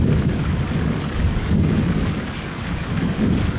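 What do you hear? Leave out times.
Steady rain hissing on a tiled roof and wet ground.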